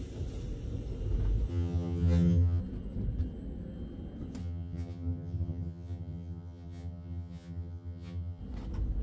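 Passengers boarding a train: a hiss starts just after the beginning and runs for a couple of seconds, a single loud thump comes about two seconds in, then scattered clicks and knocks follow in the carriage doorway, over a low station rumble.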